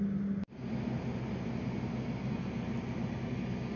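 Steady mechanical hum of a passenger train heard from inside the coach. About half a second in, the sound cuts out abruptly, then a rougher steady hum carries on.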